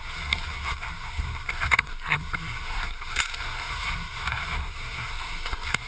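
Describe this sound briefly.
Windsurf board planing at speed: water rushing and spray slapping against the board and rig, with wind buffeting the rig-mounted camera's microphone.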